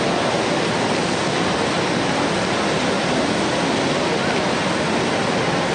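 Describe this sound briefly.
Several hand-held tezutsu fireworks, bamboo tubes packed with gunpowder, spouting fountains of sparks together: a loud, steady rushing hiss.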